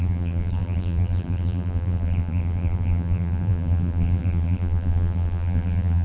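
Small birds chirping in short series of quick high notes, over a steady low rumble.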